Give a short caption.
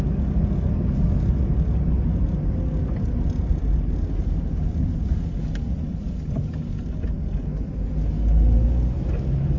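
A car driving at low speed, with a steady low rumble of engine and tyres on the road. A few brief louder knocks come through at intervals.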